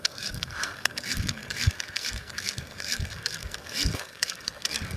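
Small handheld battery-powered fan switched on about half a second in, its motor running with a steady whine. The air from it blows against the microphone in irregular low gusts.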